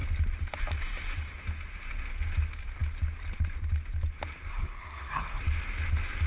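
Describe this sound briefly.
Wind buffeting the microphone of a camera riding on a downhill mountain bike as it runs down a dry dirt and grass trail, with the steady rattle and rolling noise of the bike and a few sharp knocks along the way.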